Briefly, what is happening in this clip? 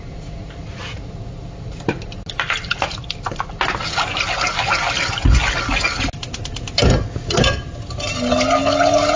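Kitchen work at a saucepan: water and dry granules going into the pan.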